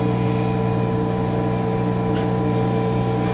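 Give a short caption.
A steady machine hum made of several fixed tones, unchanging throughout.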